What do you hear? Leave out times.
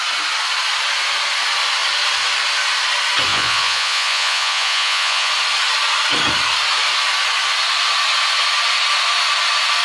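Steady, loud rushing noise of a running machine, like a fan or blower.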